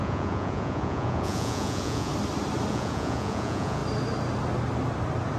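Audi A3's 1.9 TDI Pumpe-Düse four-cylinder diesel, on a straight-through exhaust with no silencer, running loud and steady on a chassis dynamometer, its driven wheels spinning the rollers under a wash of tyre and roller noise.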